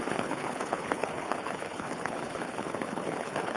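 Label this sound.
water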